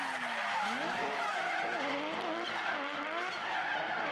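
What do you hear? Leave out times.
Nissan Silvia S15 drift car's 1000 PS RB26 straight-six revving up and down again and again as the throttle is worked through a drift.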